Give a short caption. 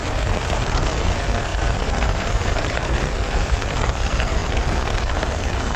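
Steady rain falling on a lake's surface and the grassy bank: an even, unbroken hiss with a low rumble beneath it.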